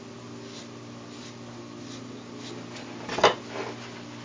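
Paper towel crinkling as it is picked up and handled, loudest for a moment about three and a half seconds in, after faint soft handling sounds of a small wooden spoon. A low steady hum lies underneath.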